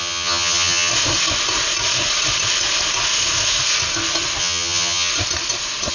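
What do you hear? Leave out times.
Chicken pieces and dark soy sauce sizzling in a metal wok as they are stir-fried with tongs and a spatula, the utensils clinking and scraping against the pan.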